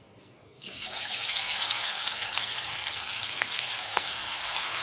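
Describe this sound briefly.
Battered chicken pakoras deep-frying in hot oil in a kadai.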